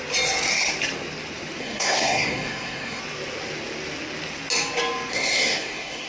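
Steel spoon scraping and clinking against a kadai as fried rice is gently folded, in a handful of separate strokes. The sharpest clink comes about one and a half seconds in.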